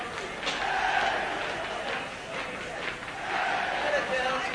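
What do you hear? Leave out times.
A football bouncing on a hard floor.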